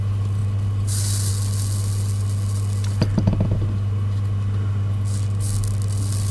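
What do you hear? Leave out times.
Soldering iron on solder wick over circuit-board joints, the flux hissing and sizzling in two spells as the solder melts.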